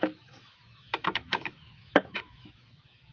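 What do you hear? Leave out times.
Irregular small metallic clicks and ticks from a screwdriver working the chain-tension screw of a mini chainsaw while the saw chain is tightened on its guide bar.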